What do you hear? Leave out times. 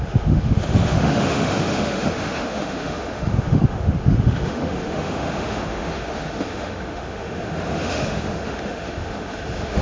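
Wind buffeting the microphone in repeated low gusts over a steady wash of sea waves.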